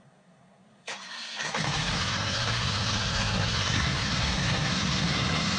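Portable fire pump's engine starting: a brief crank about a second in, then it catches and runs steadily, a touch faster from about four seconds in.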